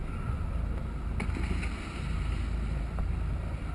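Steady low rumble of a dive boat at sea, with wind buffeting the microphone and water noise. There is a single sharp knock about one and a half seconds in and a fainter one near the end.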